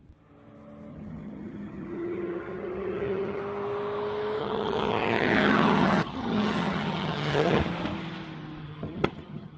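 McLaren 675LT's twin-turbocharged V8 accelerating hard toward the track edge and passing by: its note climbs steadily and grows louder, peaks about five and a half seconds in, then drops in pitch and fades as the car goes away. A single sharp crack comes near the end.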